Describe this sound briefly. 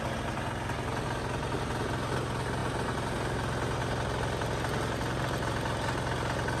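Kawasaki KD173 7 hp single-cylinder diesel engine on a walk-behind tiller, recoil pull-started with the decompression lever used.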